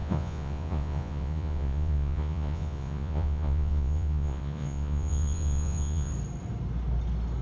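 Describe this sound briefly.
Chikuho Electric Railway 3000-series electric car at speed, heard through open windows. Its nose-suspended traction motors are growling, with a deep rumble that swells and fades.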